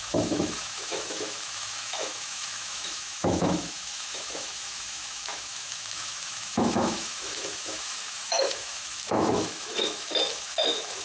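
Dried red chillies and onion frying in a little oil in a metal kadai: a faint steady sizzle, with about nine irregular scraping strokes against the pan and a few light metallic clinks near the end.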